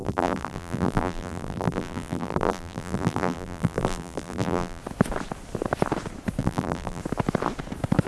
snow walk
the city, the country & me: january 6, 2016